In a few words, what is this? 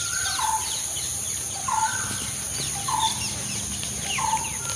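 bird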